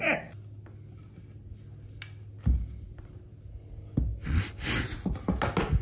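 Flat-pack furniture parts being handled: a dull knock of a laminated particleboard panel about two and a half seconds in, then a stretch of rustling and clattering of parts and packaging near the end, with brief voices at the start.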